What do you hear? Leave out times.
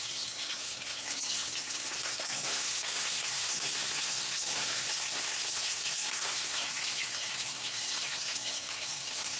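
Onion and potato pieces frying in hot oil in an iron kadai.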